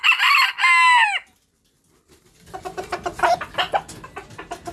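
A rooster crows, a loud call of just over a second that drops in pitch at the end. After a short gap, a rooster clucks in many short, repeated notes.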